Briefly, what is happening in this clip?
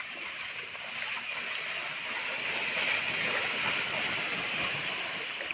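Floodwater splashing and sloshing around bulls' legs as they wade and shove at each other.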